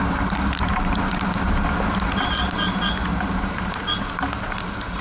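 Single-cylinder Yamaha MT-15 motorcycle engine running at a steady speed with wind and road noise, slowly getting quieter. Scattered clicks of raindrops hit the microphone in light rain.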